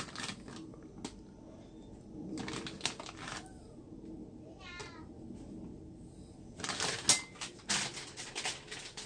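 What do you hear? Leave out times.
Small plastic packet rustling and crinkling in bursts, with scattered light clicks and taps, as mini marshmallows are handled and dropped onto a glass of chocolate drink.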